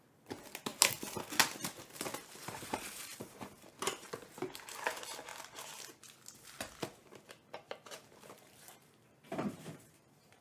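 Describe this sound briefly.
Foil-wrapped trading card packs and cardboard card boxes being handled: crinkling and rustling in irregular bursts, with some tearing and short pauses between.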